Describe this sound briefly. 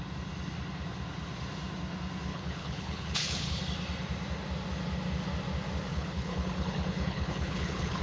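Diesel freight train approaching, the rumble of its locomotives growing steadily louder.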